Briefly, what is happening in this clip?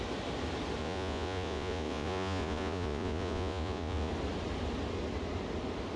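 Ocean surf.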